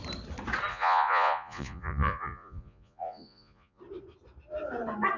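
Pit bulls barking in repeated bursts, loudest about half a second in and again near the end.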